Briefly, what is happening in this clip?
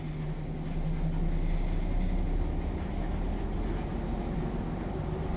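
A 1998 Jelcz 120M city bus under way, heard from inside the passenger saloon.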